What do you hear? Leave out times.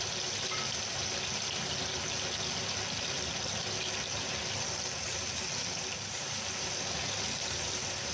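Freshly added raw sliced onions frying in cooking oil in a pot, giving a steady sizzle, with light scrapes of a silicone spatula stirring them now and then.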